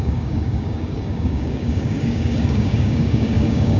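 Trenitalia double-deck electric train rolling slowly along the platform: a steady low rumble of wheels and running gear.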